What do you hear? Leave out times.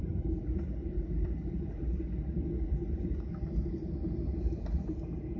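Jet airliner cabin noise while taxiing, heard from a window seat over the wing: the engines running with a steady low rumble and a constant hum, without the rising roar of takeoff thrust.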